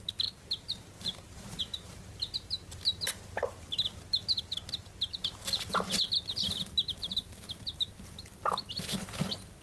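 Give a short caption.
Chabo bantam chicks peeping constantly in quick, high cheeps, with the broody hen's low clucks under them.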